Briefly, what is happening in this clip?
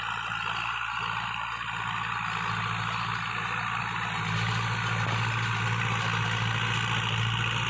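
Kubota L5018 tractor's diesel engine running under load while its rear rotary tiller churns dry paddy soil.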